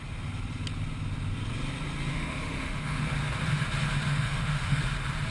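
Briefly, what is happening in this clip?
Adventure motorcycle engine running as it is ridden along a dirt trail, its pitch rising and falling with the throttle, over a steady rushing noise.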